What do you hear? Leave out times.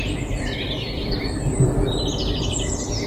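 Songbirds chirping and twittering over a faint low hum.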